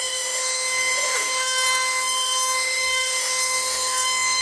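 Sharper Image Gravity Rover wall-climbing car's suction fan running, a steady high whine over a rush of air that holds the car against the wall as it drives.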